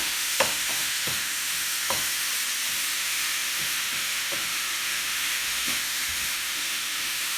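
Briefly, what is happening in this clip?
Beef mince, onion and grated carrot sizzling steadily in oil in a frying pan while being stirred, the mince browning. A spoon scrapes and taps against the pan.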